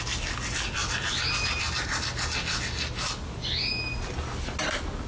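Teeth being brushed with a battery spin toothbrush, bristles scrubbing with a steady rubbing rhythm over a low hum, which fades a little past halfway. A bird chirps twice in the background, and two sharp knocks come near the end.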